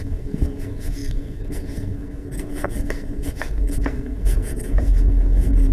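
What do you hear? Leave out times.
Prismacolor Premier white coloured pencil scratching on paper in short, irregular back-and-forth strokes as highlight lines are drawn, over a faint steady hum.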